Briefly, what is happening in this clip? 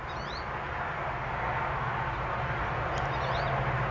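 Wild songbirds chirping in short, high, scattered calls over a steady rushing background that swells and fades, with a low steady hum underneath.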